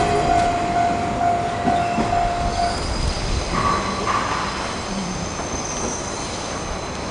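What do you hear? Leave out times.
JR East 189 series electric multiple unit running on the rails, its wheels squealing with high-pitched squeals that come and go over a steady running noise.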